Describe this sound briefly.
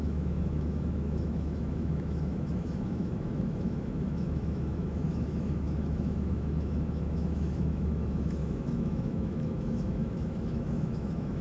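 Steady cabin noise of an airliner on approach to land: engine and airflow rumble heard from inside the cabin.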